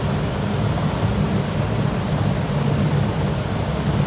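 A steady low rumbling noise with a hiss over it, without clear ticks, tones or changes.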